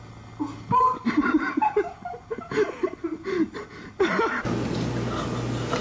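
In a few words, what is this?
laughter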